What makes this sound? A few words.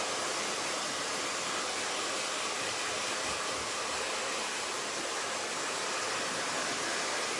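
hair dryer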